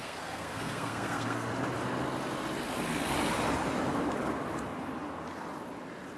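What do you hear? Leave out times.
Railway coaches of a steam-hauled train rolling past close by, their wheels clicking over the rail joints, the sound fading as the train draws away.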